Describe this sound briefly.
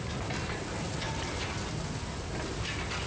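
Empty covered hopper cars rolling slowly past on steel wheels: a steady rumble and rattle with many scattered clicks and crackles, and a few brief, faint squeals.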